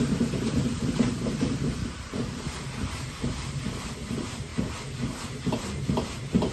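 Wok cooking over a high-powered gas burner: a steady rush of burner noise and sizzling, with a metal ladle scraping and striking the wok. The ladle strikes become distinct in the second half, about three a second.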